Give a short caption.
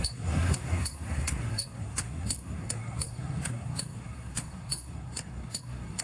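Titanium-plated 1995 Zippo lighter's lid being flicked open and snapped shut over and over.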